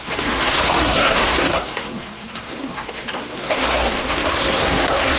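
Flock of fancy pigeons cooing in a small loft, with wing flutters and scuffling among the birds.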